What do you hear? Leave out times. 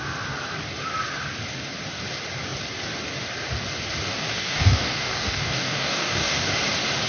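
Thick gravy sizzling and bubbling in a miniature aluminium pan over a small stick fire, a steady hiss.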